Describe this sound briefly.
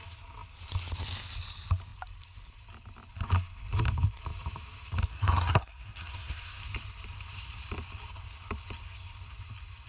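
Muffled underwater sound as picked up by a camera in a waterproof housing.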